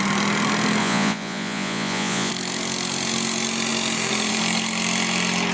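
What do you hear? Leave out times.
Modified lawn tractor's engine running hard under load as it pulls a weight-transfer sled, loud and steady.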